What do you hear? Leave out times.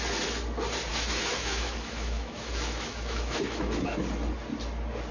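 Rustling and handling of clothing and plastic shipping bags, in many small light crinkles and scrapes, over a steady low hum.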